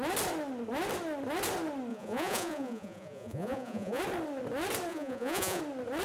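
Aston Martin Vulcan's 7-litre V12 being blipped hard while stationary: about ten quick rises and falls in revs, with a sharp crack near most peaks as it shoots flames from its side exhausts.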